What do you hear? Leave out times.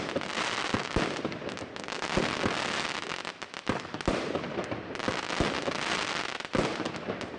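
GBV-Weco G-Force 1000 firework cake firing a rapid, irregular series of shots, each breaking into dense crackling stars. The crackle runs almost without a break, with a few short lulls between volleys.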